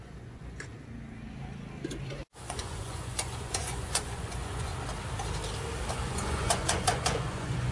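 Metal tongs and chopsticks clicking and clinking against a frying pan and wire strainer at a street-food frying cart, over a steady low engine hum of motorbike traffic.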